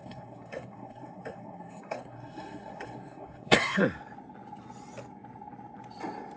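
A single short, loud cough about halfway through, over a steady hum with faint ticks about every three-quarters of a second.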